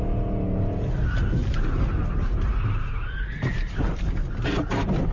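Car engine heard from inside the cabin, holding a steady note, then a tire squeal that rises slightly in pitch for about two seconds. A quick series of knocks and thumps follows from about three and a half seconds in.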